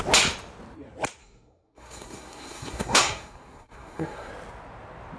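Two golf driver swings, each a rising swish that ends in the sharp crack of the driver head striking the ball. The swings are about three seconds apart, with a brief dropout between them. The club is a PXG Black Ops Tour driver head.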